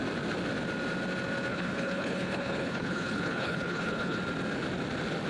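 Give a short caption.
Motorcycle engine running at road speed, with wind and road noise over the microphone.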